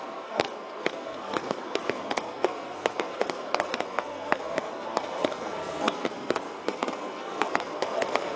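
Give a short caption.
Fireworks display.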